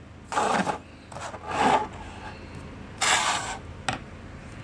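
Hands handling cardboard: three short scraping sounds in the first four seconds, the middle one longest, then a light click.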